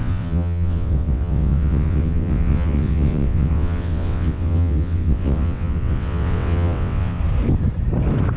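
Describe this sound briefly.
Wind buffeting the microphone of a camera on a downhill mountain biker.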